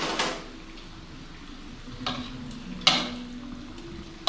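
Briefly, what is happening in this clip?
Vegetable-and-shrimp fritters sizzling in hot oil in a wok, with several sharp clinks of a metal spatula against the wok and bowls.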